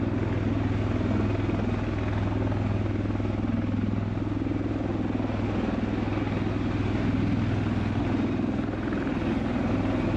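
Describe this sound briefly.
MV-22 Osprey tiltrotor hovering in helicopter mode, its two proprotors and turboshaft engines giving a loud, steady, deep drone that does not change.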